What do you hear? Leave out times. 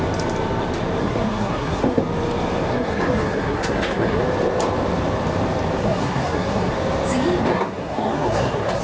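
Steady hum of an electric train standing still, heard from inside the cab, with a few faint small clicks.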